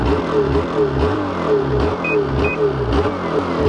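Ski-Doo snowmobile engine revving up and down in quick repeated throttle blips, about two a second. Two short high beeps sound about halfway through.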